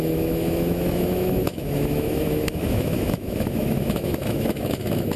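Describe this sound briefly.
Rally car engine pulling hard through the gears, the revs climbing and dropping at each shift again and again.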